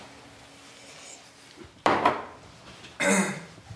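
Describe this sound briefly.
A few sudden knocks and thuds in a small room.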